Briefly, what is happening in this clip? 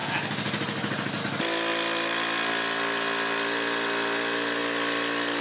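Small turbocharged dirt bike engine in a Power Wheels Barbie Mustang, revving up and held at high, steady revs while the rear tyres spin in place on concrete in a burnout.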